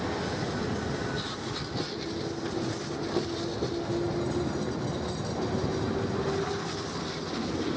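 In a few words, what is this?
tram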